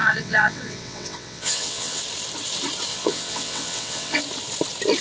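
Onions, green chillies and ginger-garlic paste sizzling in hot oil and ghee in a metal pot, with a slotted metal spatula scraping and knocking against the pot as it is stirred. The sizzle starts about one and a half seconds in.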